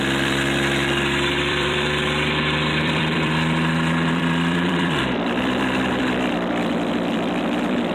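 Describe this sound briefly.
Chevrolet Blazer engine with the muffler cut off, heard loud from inside the cab as it accelerates on the road.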